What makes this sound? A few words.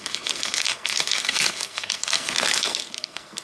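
plastic packaging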